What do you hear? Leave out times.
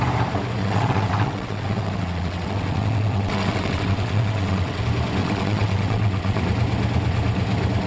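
The 1964 Ford F250's engine running steadily, just brought back to life after sitting for over a decade.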